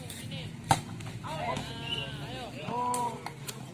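A hand striking a volleyball with one sharp slap about a second in, and a couple of fainter knocks near the end, over scattered calls and shouts from players and onlookers.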